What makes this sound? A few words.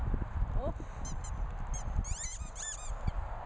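squeaky toy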